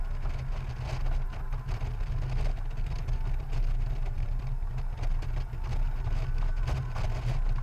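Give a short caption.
Honda Goldwing GL1800 motorcycle with its flat-six engine, riding steadily at road speed, heard as a heavy, even low rumble with wind noise on the microphone.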